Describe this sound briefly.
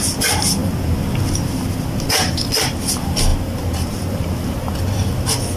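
Wooden graphite pencil scratching on paper in many short, quick sketching strokes, faint and irregular.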